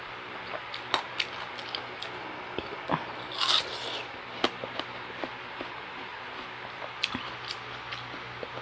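Close-miked eating of yellow watermelon: biting and chewing the crisp, juicy flesh, with scattered small mouth clicks. The loudest bite comes a little under three and a half seconds in.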